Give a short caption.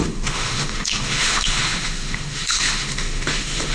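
Close-up chewing of crispy fried chicken, wet mouth sounds broken by many short crunches and clicks of the breading.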